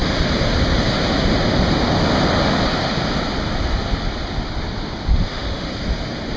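Ocean surf breaking and washing up a sandy beach, a steady wash of noise, with wind buffeting the microphone.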